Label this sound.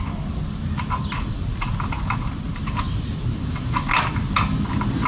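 drain plug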